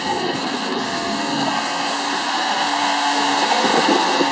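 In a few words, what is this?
water spray truck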